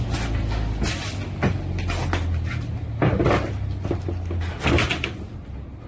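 Snap-in fittings being handled and packed by hand: a series of sharp clicks and knocks, the loudest about four and a half seconds in, over a low steady hum that stops about then.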